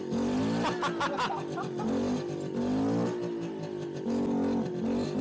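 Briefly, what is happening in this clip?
Vespa PK scooter's small two-stroke single-cylinder engine running just after being brought back to life, revved up and down over and over on the throttle, which the owner thinks it needs or it would die by itself.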